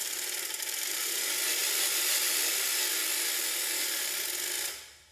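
Kolberg coarse orchestral ratchet with a crank: wooden tongues snap over a turning cogwheel as the crank is turned, making a dense, very rapid rattle. It holds steady and then stops about four and a half seconds in.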